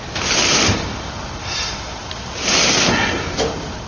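A man breathing hard, two loud breaths about two seconds apart, winded from lifting and shifting a pickup truck bed.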